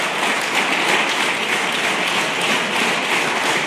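An audience applauding steadily. It is a dense, even clapping that holds for the whole stretch.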